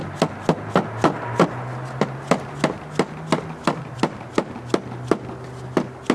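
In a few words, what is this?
rubber mallet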